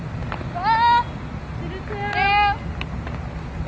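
Two short, high-pitched calls over a steady background rumble: the first, about a second in, rises in pitch; the second, past the middle, is held level.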